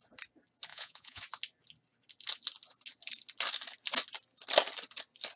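A foil hockey card pack being torn open by hand. The wrapper crinkles and rips in a run of short crackling bursts, and they are loudest in the second half.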